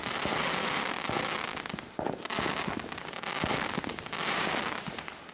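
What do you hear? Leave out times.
Small aerial fireworks firing in quick succession.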